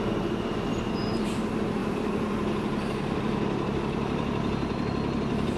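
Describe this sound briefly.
New Flyer XD40 Xcelsior city bus's diesel engine running steadily at a stop.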